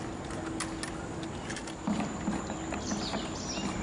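Several short, sharp clicks and knocks of hard plastic and metal parts as a Halcyon PVR-BASC semi-closed rebreather is unclipped and taken apart by hand.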